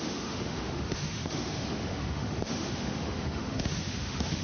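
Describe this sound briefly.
Chain-fused Excalibur canister shells firing from mortar tubes one after another.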